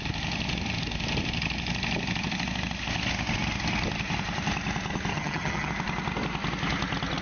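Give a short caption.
Motorcycle engines running steadily and loudly as a group of cruiser and touring motorcycles pull away and ride past one by one.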